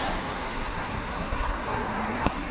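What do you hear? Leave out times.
Road traffic.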